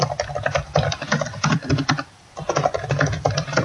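Fast typing on a laptop keyboard, a quick run of key clicks as a password is entered. There is a short pause a little past halfway, then more typing as the password is typed again to confirm it.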